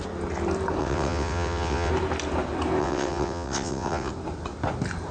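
Eating sounds from a person eating with the hands: irregular small clicks and smacks of chewing and fingers picking at the food, over a steady low hum.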